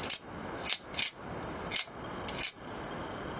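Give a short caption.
Out-the-front automatic spring knife firing its blade out and snapping it back into the handle repeatedly under the thumb slider.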